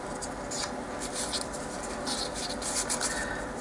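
Small piece of scored white paper being folded back and forth along its score lines between the fingertips: faint, irregular paper crinkles and rustles.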